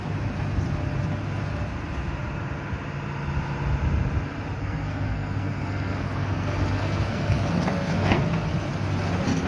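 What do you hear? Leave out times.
Case CX210 long-reach excavator's diesel engine running steadily, its note shifting up and down, with a few sharp clanks.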